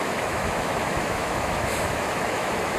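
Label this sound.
stream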